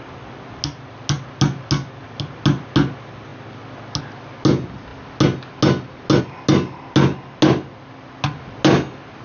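Small hammer tapping a cap onto the end of a dolly's wheel axle: a series of sharp taps, about two a second, lighter at first and harder from about four and a half seconds in, stopping shortly before the end.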